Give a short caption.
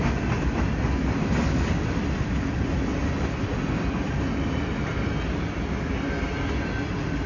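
Kansas City Southern freight train of covered grain hopper cars rolling past close by, with a steady rumble of steel wheels on the rails.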